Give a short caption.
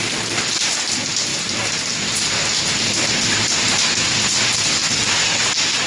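Heavy rain mixed with hail: a steady hiss of rainfall, dotted with many sharp ticks of drops and hailstones striking hard surfaces.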